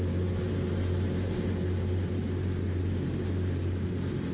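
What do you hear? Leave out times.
Yuchai YC6T540C six-cylinder turbocharged marine diesel running steadily, heard close up in the engine room with a strong low hum.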